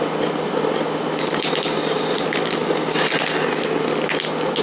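Plastic protein-bar wrapper crinkling faintly as it is handled, a few scattered crackles over a low steady room hum.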